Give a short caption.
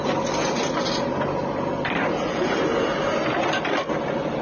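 JCB 4DX backhoe loader's diesel engine running steadily under work with a constant hum.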